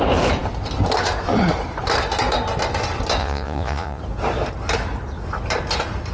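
Rottweiler eating from a stainless steel bowl, crunching dry kibble and chewing raw chicken, in quick irregular crunches and clicks.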